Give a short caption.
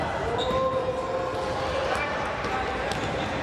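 Youth futsal game in a large echoing sports hall: children and coaches shouting almost without a break, over the thuds of the ball being kicked and bouncing on the court.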